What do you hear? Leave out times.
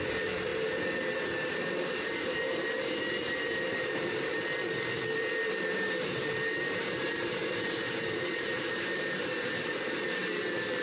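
Handheld electric belt sander running steadily with a high whine, its abrasive belt sanding across the face of a wooden slab.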